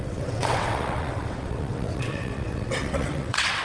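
A baseball bat striking a pitched ball once, a sharp crack near the end with a brief ring after it, over a steady low background rumble.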